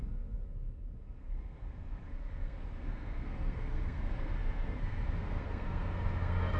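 Low rumbling drone in a dark soundtrack piece, swelling slowly, with faint held tones coming in near the end.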